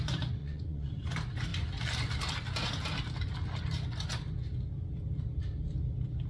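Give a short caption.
Kitchen handling noises while serving food: irregular rustles and light clicks as a silicone spatula scoops baked vegetables from a foil-and-parchment packet onto a ceramic plate, over a steady low hum.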